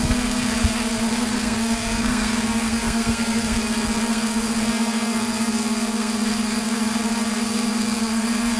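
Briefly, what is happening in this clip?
3DR IRIS+ quadcopter's electric motors and propellers whining steadily, several pitches shifting up and down together.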